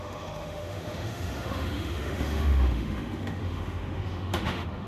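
Low steady rumble of town street ambience, swelling briefly around the middle, with one sharp click near the end.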